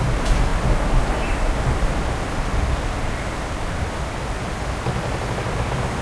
Amb - Bamboos creaking and rustling with the wind
A bamboo grove near the Anse Des Cascades (Reunion Island, St Rose). Bamboos creaks as they hit each others with the wind, their leaves rustle in the wind. The waves from the nearby Indian Ocean can be heard.
Multiple takes separated by silences.
Recorded with : Zoom H1 stereo mic (1st gen)